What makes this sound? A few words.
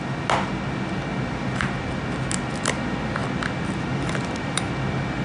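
pry tool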